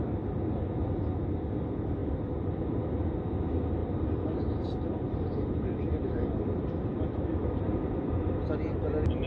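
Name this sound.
airplane cabin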